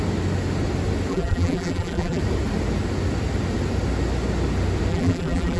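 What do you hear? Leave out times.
Airbus A350-1000's Rolls-Royce Trent XWB turbofan engines running steadily: a loud, even rushing noise with a low hum underneath.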